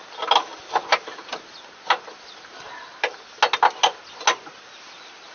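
Hand tools working on the metal of a tractor's crawler undercarriage: a dozen or so irregular sharp metallic clicks and clinks, a few in a quick run just past the middle, during work to loosen the bolts of a track that has come off.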